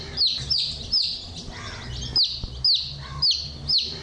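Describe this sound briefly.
A group of domestic chicks peeping continuously.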